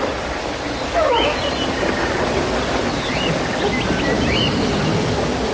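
Animal calls and bird chirps over a steady background hiss, with a louder gliding call about a second in.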